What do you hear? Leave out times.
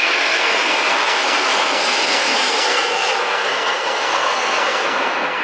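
Jet engines of McDonnell Douglas MD-11 freighters passing low on landing approach: loud jet noise with a high steady whine.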